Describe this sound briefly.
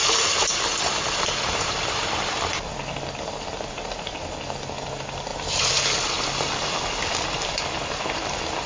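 Pepper vadas deep-frying in hot oil in a kadai.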